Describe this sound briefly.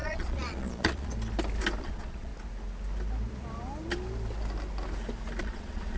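Cabin sound of a 2003 Land Rover Discovery 2 crawling slowly over a rough dirt trail: the engine runs low and steady under frequent clicks and rattles of the cab and loose items jolting over the ruts.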